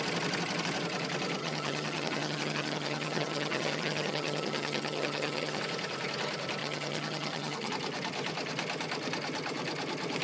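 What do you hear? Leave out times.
Baby Lock embroidery machine stitching steadily, a rapid, even run of needle strokes as it sews the final outline of a design through vinyl in the hoop.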